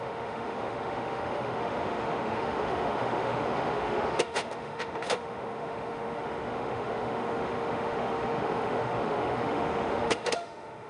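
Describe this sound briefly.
Slide projector's fan running with a steady hum.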